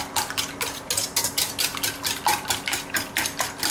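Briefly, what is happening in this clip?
Wire balloon whisk beating eggs in a glass bowl.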